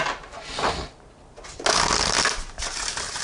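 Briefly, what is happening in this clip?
A Love Your Inner Goddess oracle card deck being shuffled by hand.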